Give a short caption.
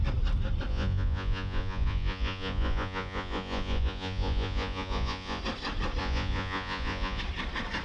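Bulleid unrebuilt Battle of Britain Pacific No. 34081, a three-cylinder steam locomotive, working hard at the head of a freight train, its chimney exhaust a rapid, unbroken stream of beats over a low rumble as it approaches.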